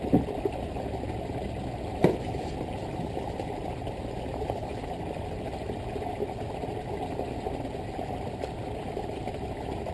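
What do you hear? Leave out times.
Steady splashing and trickling of a small waterfall pouring into a garden pond.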